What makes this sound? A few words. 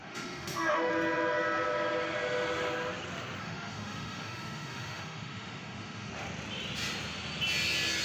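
vehicle horn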